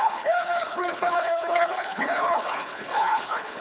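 Marchers' voices chanting protest slogans, a repeated rhythmic chant with drawn-out syllables.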